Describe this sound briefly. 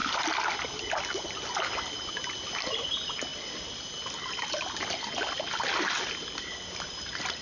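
Shallow stream water trickling and splashing as a hand scoop net is dipped, dragged and lifted through it.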